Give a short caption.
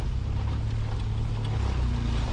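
Mitsubishi Pajero engine running steadily under load while the 4x4 drives off-road, heard from inside the cabin as a loud, low drone.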